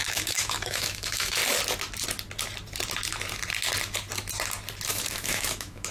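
Foil wrapper of a Pokémon trading-card booster pack crinkling as it is handled in the hands, in a dense run of irregular crackles that stops just before the end.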